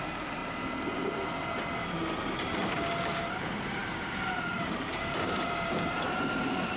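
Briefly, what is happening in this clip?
Automated side-loading garbage truck running, its engine and hydraulics whining and rising in pitch as the arm grabs, lifts and dumps a wheeled trash cart, with a few knocks from the cart and arm.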